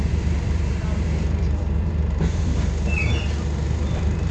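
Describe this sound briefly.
Scania N230UD double-decker bus's diesel engine idling steadily while the bus stands still, heard from a passenger seat inside the bus.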